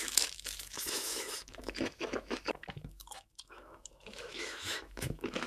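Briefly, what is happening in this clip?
Close-miked eating sounds: crunchy bites into a crispy-coated Nashville-style fried chicken leg and wet chewing of mouthfuls of creamy buldak noodles, in several bursts with short pauses between.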